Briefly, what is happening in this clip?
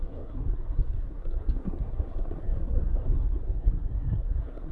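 Mountain bike riding down a rough dirt singletrack: wind buffeting the microphone in a continuous low rumble, with scattered clicks and knocks from the bike rattling over the bumpy trail.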